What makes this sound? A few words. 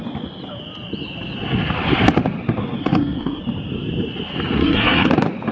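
fireworks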